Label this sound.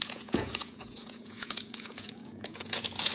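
plastic wrapping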